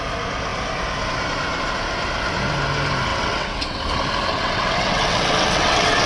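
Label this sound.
truck engine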